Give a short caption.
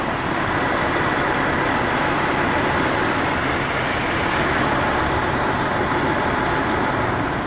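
Steady highway traffic noise from a long line of cars and pickup trucks driving past below, swelling and easing slowly as vehicles pass.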